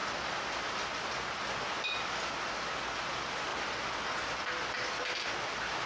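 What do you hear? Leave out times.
Short metallic clicks and clinks as a crankshaft pulley is fitted onto a freshly assembled VW 1915 cc short block and the crank is turned over by hand to check that it rotates freely.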